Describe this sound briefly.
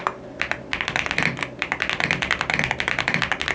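Fast, continuous typing on a mechanical keyboard fitted with Akko Cream Blue V3 Pro switches (factory-lubed tactile switches with a polycarbonate top and nylon bottom housing) and double-shot PBT keycaps. A few short pauses break the typing.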